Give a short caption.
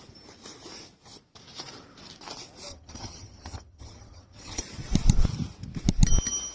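Rustling of jackets being handled and pushed aside in a bale of used clothing.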